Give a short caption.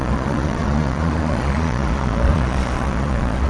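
Steady city traffic noise: road vehicles running past in a continuous outdoor wash of sound.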